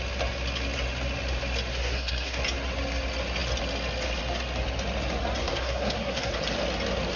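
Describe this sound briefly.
Kubota L5018 diesel tractor engine running steadily, with scattered clicks and knocks over it.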